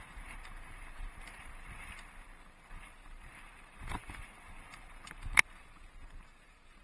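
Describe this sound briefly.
Mountain bike riding over a rocky dirt singletrack: steady tyre-on-gravel and rattle noise.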